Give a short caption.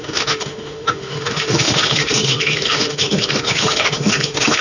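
Water from a tap splashing into a stainless-steel sink as hands are washed under it.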